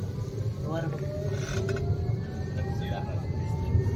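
Electric tram running, heard from inside the passenger car: a steady low rumble with a thin motor whine that rises slowly in pitch from about a second in as the tram picks up speed.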